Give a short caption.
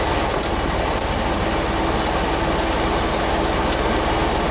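Jeep Wrangler JK Unlimited engine idling steadily with the vehicle at a standstill.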